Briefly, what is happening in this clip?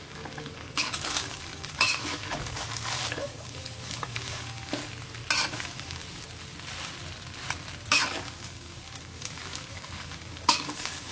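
Fried rice sizzling in a stainless steel pan while it is stirred and turned with a metal spatula, with irregular sharp clinks and scrapes of metal against the pan over a steady frying hiss.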